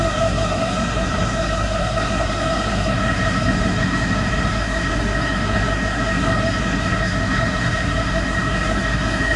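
Helicopter noise: a steady engine drone with a constant high whine over a low rumble, unchanging throughout.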